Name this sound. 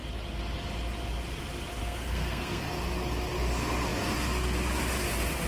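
train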